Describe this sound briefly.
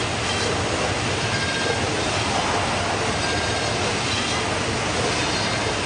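Steady mechanical din of a Baader fish-processing machine and its plastic conveyor running as fish are fed through, with a continuous low hum underneath.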